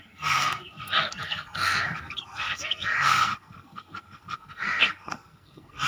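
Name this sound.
duck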